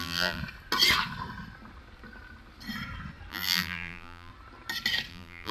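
Metal spatula scraping and clinking against a metal wok as taro stolons are turned over in it, six or seven short strokes spread through.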